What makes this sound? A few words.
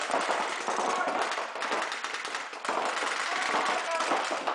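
paintball marker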